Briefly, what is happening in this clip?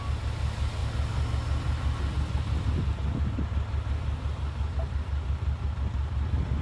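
Heavy diesel machinery running with a steady, pulsing low rumble.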